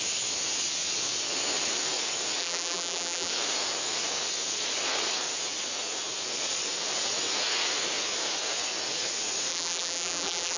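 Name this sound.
steam cleaner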